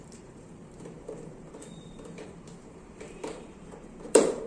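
Small flat-head screwdriver working the screws of a plastic screw terminal block, with scattered faint clicks and ticks. One louder sharp knock comes near the end.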